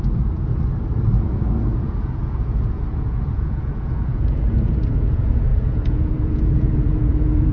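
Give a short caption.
The 4.3-litre V8 of a 2007 Aston Martin V8 Vantage, heard from inside the cabin on the move. Its note steps up and down several times.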